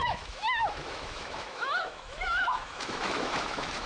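High-pitched wordless shrieks from a woman as a bungee cord yanks her back down a wet slip-and-slide, then a splash as she plunges into a swimming pool about three seconds in.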